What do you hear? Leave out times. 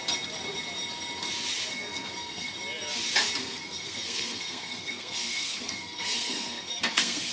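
Diesel switcher locomotive and wooden passenger coaches rolling slowly past.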